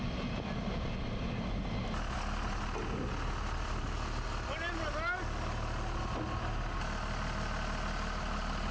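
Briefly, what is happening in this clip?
Jet flight-line noise around F-16 fighters.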